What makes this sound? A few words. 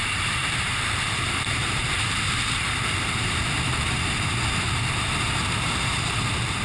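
wind noise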